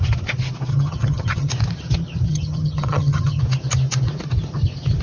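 Scattered light clicks and taps as a screwdriver works the screws on a window air conditioner's metal casing, over a steady low rumble.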